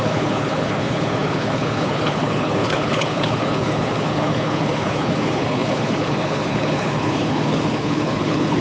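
Steady maintenance-hangar background noise: an even rush with a low hum underneath, and a few faint clicks about two and a half to three seconds in.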